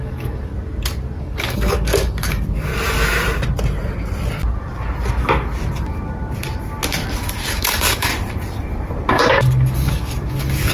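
Scattered sharp clicks and light knocks of small objects being handled, with a stretch of rustling about two and a half seconds in and a few louder clicks near the end.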